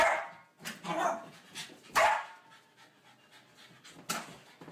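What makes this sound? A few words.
dog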